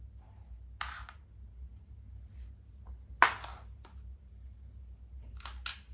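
Makruk (Thai chess) pieces being picked up and set down on the board as the red horse takes a white piece: a few short clacks, the loudest about three seconds in, and a quick double clack near the end as the captured piece is put aside.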